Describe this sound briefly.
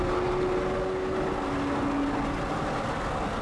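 Car driving with a steady rush of engine and road noise. A low engine note steps to a new pitch a few times.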